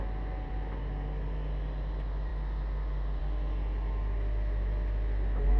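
Steady low rumble of wind buffeting a GoPro camera's microphone out in the open air, stepping up louder near the end.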